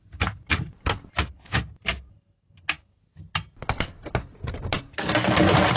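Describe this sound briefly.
Plastic LEGO Technic parts being handled and pressed together: a run of sharp clicks.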